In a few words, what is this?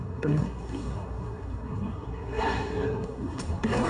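wok spatula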